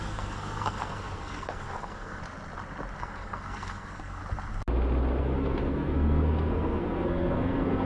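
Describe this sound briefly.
Off-road vehicle driving along a rough track: a steady low engine hum with tyre and road noise.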